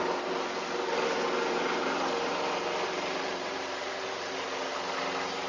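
Metabo SSE 18 LTX BL 18-volt brushless cordless reciprocating saw running at full speed, its blade cutting steadily through a wooden 2x10.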